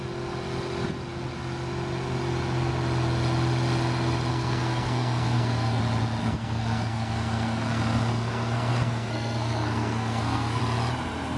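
Farm-stock diesel tractor engine running at full throttle under heavy load as it pulls a weight-transfer sled, a steady hard engine note. The pitch sags near the end as the engine lugs down.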